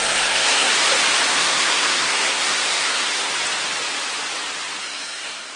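An even, rain-like hiss fading slowly away to silence.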